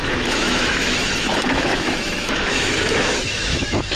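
Wind rushing and rumbling over a GoPro action camera's microphone, mixed with rolling trail noise from a mountain bike being ridden along a trail.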